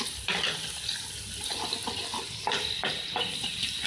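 Chopped onions sizzling in hot oil in a metal karahi while a wooden spatula stirs them. The spatula knocks sharply against the pan a few times: once about half a second in, then three times close together around three seconds in.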